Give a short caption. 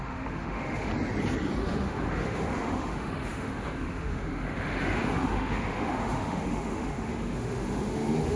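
ZIU-682 trolleybus in motion.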